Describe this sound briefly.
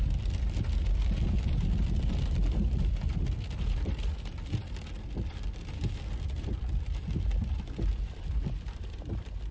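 Heavy rain pelting a car's windshield and roof, heard from inside the cabin as a dense patter of drops over a deep rumble.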